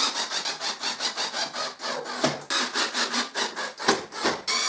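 Cordless drill driving a screw down through a plywood board into the wooden frame beneath, the screw biting into the wood in a fast, uneven run of clicks. Near the end the drill's motor whines steadily for a moment.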